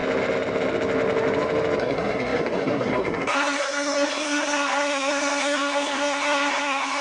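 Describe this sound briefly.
Snowmobile engines running at high revs as the sleds skim across the water, their pitch wavering up and down.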